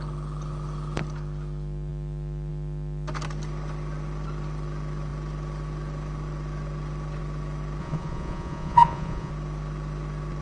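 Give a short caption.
Steady low hum with faint hiss from an old film soundtrack.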